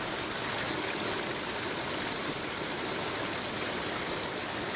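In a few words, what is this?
river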